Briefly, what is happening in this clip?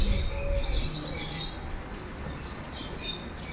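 A bird cooing.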